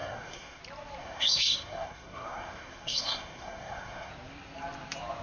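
Birds chirping in the background, with two short crunchy bites at close range, about one and a half seconds in and again about three seconds in.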